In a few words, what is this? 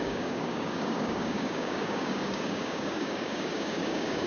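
ocean waves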